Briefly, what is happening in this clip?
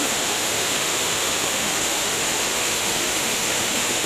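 Steady rush of water streaming over a rock slab and spilling down a waterfall.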